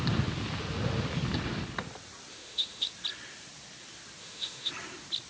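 Riding noise of a mountain bike on snow: wind buffeting the camera microphone and a low tyre rumble, cutting off suddenly about one and a half seconds in. Then a small bird gives short high chirps, three in quick succession and then four more.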